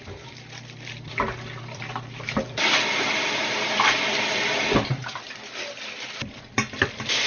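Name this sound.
running water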